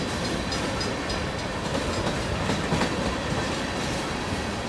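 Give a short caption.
Freight cars of a Union Pacific manifest train rolling past, their wheels ticking over the rail joints in quick uneven beats.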